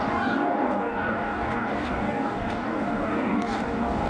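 Steady outdoor background rumble, with a few faint high chirps over it in the first second or so.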